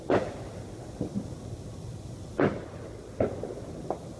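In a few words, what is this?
bang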